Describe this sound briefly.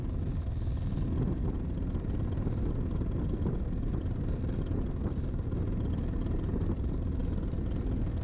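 Paramotor engine and propeller running steadily in flight, loud and close to the microphone.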